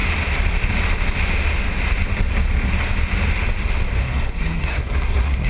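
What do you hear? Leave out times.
Wind buffeting an exterior hood-mounted microphone on a moving Jeep, a steady rumble with tyre noise on gravel and engine noise underneath.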